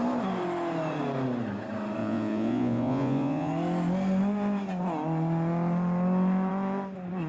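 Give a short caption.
Ford Escort Mk2 rally car's engine revving hard as it drives past. The pitch falls and climbs several times as it brakes and accelerates through the gears, with sharp breaks at each gear change.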